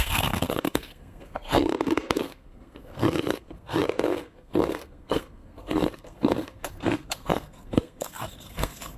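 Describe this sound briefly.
Bites into and chewing of a block of yellow foam ice: dense, crisp crunching and crackling, with a few louder bites standing out from the steady chewing.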